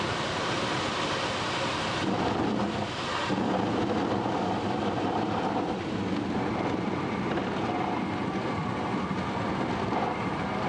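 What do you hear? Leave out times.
Cabin noise of a Cessna 150 landing on a grass strip: the Continental O-200 four-cylinder engine throttled back, with a steady rush of air and noise.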